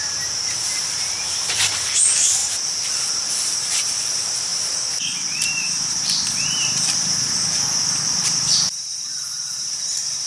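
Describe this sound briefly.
Steady high-pitched drone of a chorus of insects, its pitch and loudness changing abruptly a few times.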